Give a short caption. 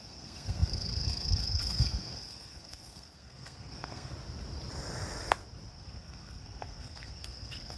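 Forest insects keep up a steady high-pitched drone.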